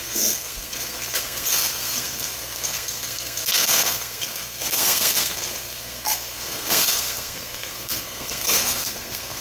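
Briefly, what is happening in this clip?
Plastic freezer bag rustling as frozen carrot chunks are taken out and dropped into a pot, with several sharp knocks.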